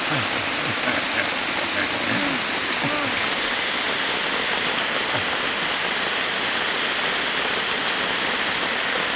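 Heavy rain falling on forest leaves and leaf litter, a steady even hiss with a few sharper drop ticks.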